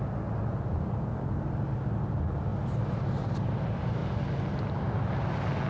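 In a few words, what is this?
locomotive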